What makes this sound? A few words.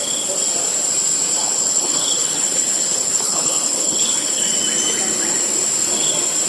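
insect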